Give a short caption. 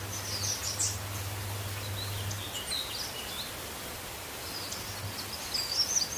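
Small birds chirping in short irregular bursts over a steady low hum.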